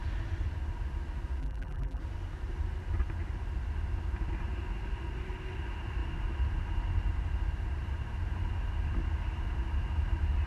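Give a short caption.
Airflow of a paraglider in flight buffeting an action camera's microphone: a steady low wind rumble, with faint steady high tones above it.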